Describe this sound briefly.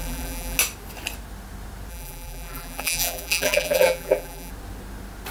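Metal spoon and kitchen utensils clinking against hard containers.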